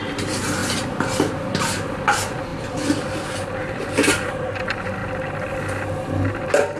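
Thick fudge being scraped out of a stainless steel pan into a glass dish: a run of short rasping scrapes of a spoon against the pan, with a sharp clink about six and a half seconds in.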